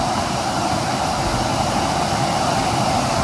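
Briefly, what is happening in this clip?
Steady rush of water from the Leuenfall waterfall and the stream it feeds, an even, unbroken roar.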